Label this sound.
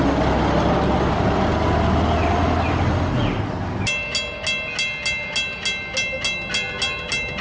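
car engine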